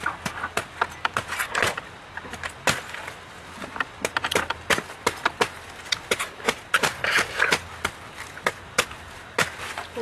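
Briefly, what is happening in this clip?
A knife chopping and slicing into palmyra palm fruits: many sharp, irregular chops and cracks as the blade cuts through the husk and flesh.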